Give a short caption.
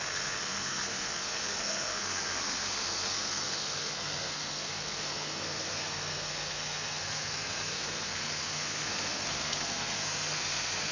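Automatic carpet overlock machine running as its sewing head stitches along a carpet's edge: a steady mechanical whirr with a low hum underneath.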